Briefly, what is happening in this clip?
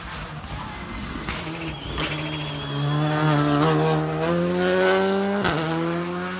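Rally car accelerating out of a hairpin.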